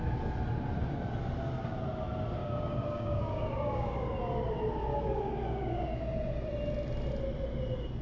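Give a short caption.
JR 223 series electric train's inverter and traction motors whining, several tones falling slowly in pitch as the train slows under braking, over a steady rumble of the wheels on the rails.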